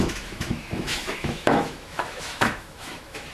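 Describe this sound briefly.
Thin rolling pin rolling and knocking on a floured wooden worktable as dough is rolled out into flat rounds, giving an irregular run of wooden clacks and taps.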